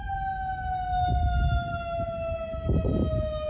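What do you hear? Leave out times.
Fire engine's mechanical siren winding down.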